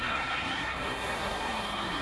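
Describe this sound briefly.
Two-tone emergency vehicle siren alternating between two pitches over a steady rushing noise.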